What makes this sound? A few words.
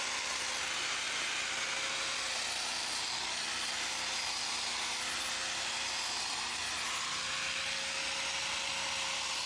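angle grinder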